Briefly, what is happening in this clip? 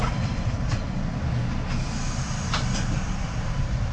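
R62A subway train on the 7 line running through the tunnel: a steady rumble of wheels on rail.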